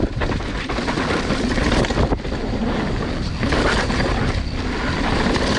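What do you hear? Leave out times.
Wind rushing over the microphone of a mountain bike riding fast down bike-park trails, with tyre noise on dirt and frequent short knocks and rattles from the bike over rough ground.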